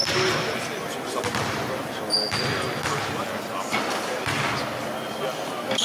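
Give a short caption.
Basketballs bouncing on a hardwood court in a large empty arena.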